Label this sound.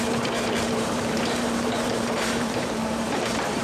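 motor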